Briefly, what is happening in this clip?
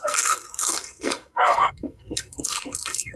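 Close-up crunching and chewing of crispy deep-fried small crabs: the shells crack between the teeth in quick, irregular crunches.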